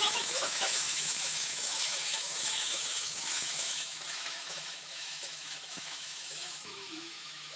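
Paneer cubes dropped into hot mustard oil in a kadhai, sizzling loudly at once as they are stirred; the sizzle eases off about four seconds in.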